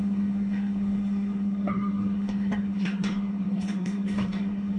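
Steady low electrical hum with light clattering in the background. About two seconds in there is a brief, bell-like ringing clink.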